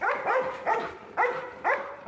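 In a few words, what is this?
dog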